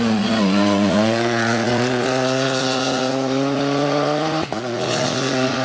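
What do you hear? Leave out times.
Ford Fiesta rally car's engine pulling hard uphill. Its pitch dips.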